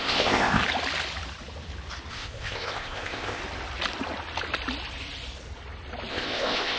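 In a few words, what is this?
waves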